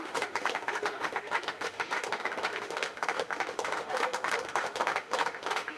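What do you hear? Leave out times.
A small group of people clapping steadily and unevenly, with voices talking beneath.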